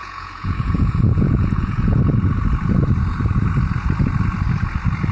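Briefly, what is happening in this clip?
Ursus C-360 tractor's four-cylinder diesel engine running steadily under load while it pulls a cultivator across a ploughed field. Gusts of wind rumble heavily on the microphone, coming and going.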